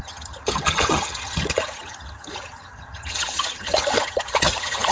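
A hooked rohu thrashing at the surface of shallow water at the bank as it is played in, giving irregular splashes: a flurry about a second in, then a longer, louder bout in the last two seconds.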